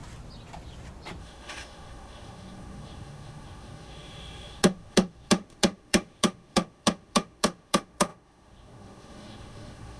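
A hammer striking a 19 mm socket set on a U-joint bearing cap held in a vise, driving the cap into the driveshaft yoke: about a dozen quick metallic blows in a steady run of roughly three a second, starting about four and a half seconds in.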